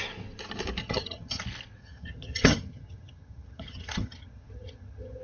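Handling noise as a tablet circuit board is turned over and set down on a silicone work mat: rustling and light clicks, with a sharper knock a little under two and a half seconds in and another about three and a half seconds in.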